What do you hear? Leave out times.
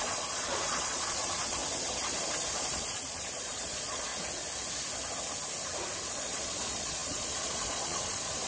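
Torch of a CNC gantry cutting machine cutting through steel plate: a loud, steady hiss with a lower machine hum under it.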